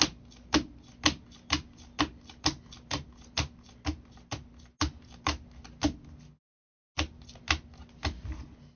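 A stack of glossy Donruss Optic chromium football cards being flipped through one by one, each card giving a sharp click, about two clicks a second.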